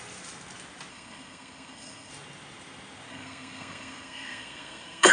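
A person coughing near the end: one loud cough burst, then a second, shorter one, over faint steady background noise.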